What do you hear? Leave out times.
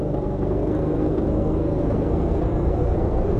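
Racing kart engine running hard, heard from the onboard camera; the revs and level drop briefly a few times as it lifts off for corners.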